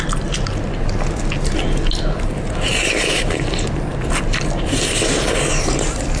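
Close-up eating sounds from a person biting and sucking at a piece of fatty steamed fish in chili sauce: scattered mouth clicks and smacks, with two longer slurping stretches about two and a half and four and a half seconds in.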